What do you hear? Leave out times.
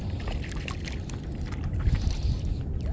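Wind rumbling on the microphone over scattered clicks and a brief splash, as a small hooked fish is reeled in to the shore on an ultralight spinning rod.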